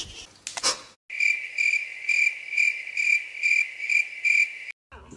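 Steady cricket-like chirping, about two pulses a second, which starts just over a second in and cuts off abruptly near the end. It is preceded by brief rustling and a sharp click.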